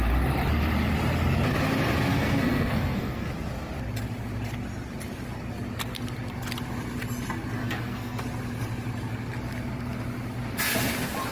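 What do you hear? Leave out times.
Six-cylinder diesel engine of a MAN TGM 18.290 recycling compactor truck running at the kerb.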